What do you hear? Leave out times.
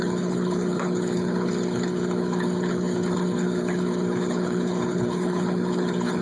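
Aquarium air pump humming steadily, an electric buzz with several steady tones.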